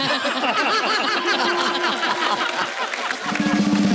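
Studio audience laughing and clapping, many voices at once. A steady low tone joins in near the end.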